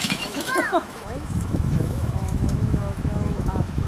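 Indistinct voices in the background, with a sharp click at the very start and a low rumbling noise from just after a second in.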